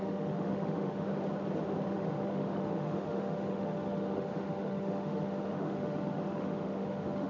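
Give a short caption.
Fasco Heat Cycler industrial ceiling fan running steadily on its high speed: an even rush of air from the blades over a low, steady motor hum.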